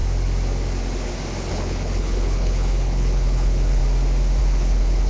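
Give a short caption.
An engine idling steadily with a low, even hum, briefly dipping a few times.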